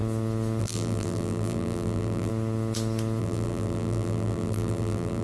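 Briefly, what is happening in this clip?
Steady electrical mains hum, with a few sharp snips of scissors cutting an ostomy wafer.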